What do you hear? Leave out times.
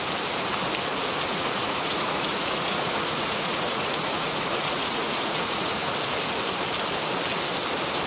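Steady rain falling, a faint, even hiss that holds unchanged throughout.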